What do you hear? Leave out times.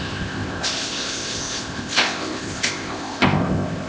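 Automatic high-frequency PVC welding machine running.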